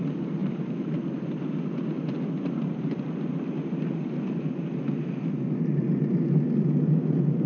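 Steady low rumble of OO-gauge model goods vans rolling past on the track close by, growing a little louder in the last couple of seconds.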